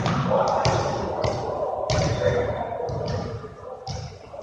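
Basketball bouncing on a hardwood gym floor again and again, each bounce a sharp thud that echoes through the large hall.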